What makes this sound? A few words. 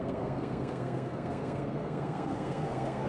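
hall ambience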